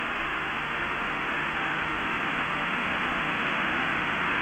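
Steady hiss with a low electrical hum of several steady tones on an old broadcast audio line, with no voice on it.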